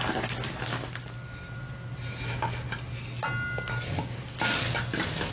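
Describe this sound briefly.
Potting mix being handled in a clear pot during repotting.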